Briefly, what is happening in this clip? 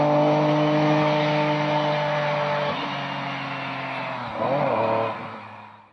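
Two rally cars driving past at speed on a gravel stage, one after the other.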